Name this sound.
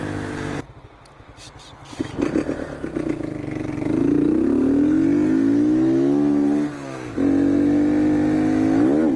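motorcycle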